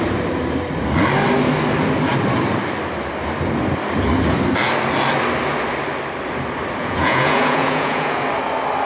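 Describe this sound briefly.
Monster truck's supercharged V8 engine revving up and down repeatedly as the truck drives and jumps on a dirt arena track, with an echoing stadium sound.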